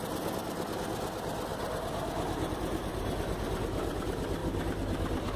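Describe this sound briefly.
1965 Bedford J5L truck's six-cylinder petrol engine running at a steady idle, which the owner reckons is missing on one cylinder from a sticky valve or a faulty spark plug lead.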